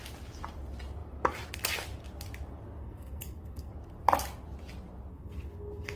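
Hands pressing potting soil down firmly around a repotted foxglove in a plastic pot and adding soil from a plastic scoop: soft scraping with a few sharp knocks, the loudest a little before four and a half seconds in.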